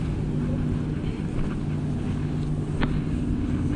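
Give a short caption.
Steady low drone of a boat engine on the water, with wind on the microphone and a few sharp knocks and clicks.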